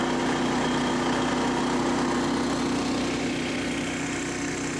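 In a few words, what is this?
engine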